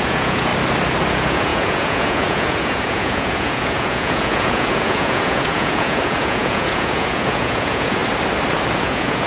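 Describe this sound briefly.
Heavy rain pouring steadily onto a wet paved street.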